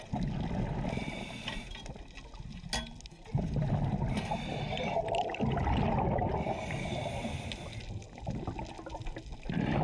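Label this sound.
scuba bubbles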